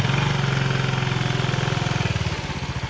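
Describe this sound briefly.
Motorbike engine running with a steady pulsing beat.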